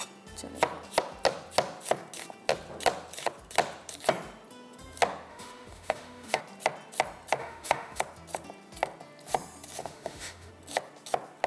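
Kitchen knife chopping on a cutting board: a steady run of sharp knocks, about two a second.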